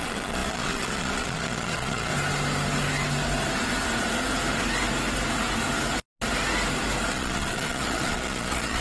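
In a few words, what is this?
robot vacuum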